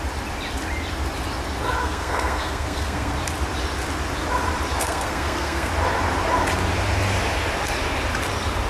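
Outdoor railway-station ambience: a steady low rumble with short distant calls every second or two and faint clicks.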